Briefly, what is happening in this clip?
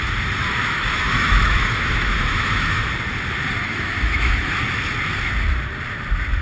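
Skis sliding over snow, a continuous hiss that swells and eases through the run, with wind rumbling on the microphone.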